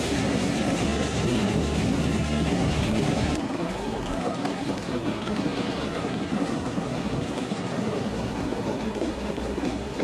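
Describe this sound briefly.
Diesel passenger train running, heard from the coach window with a steady low engine drone and rail noise.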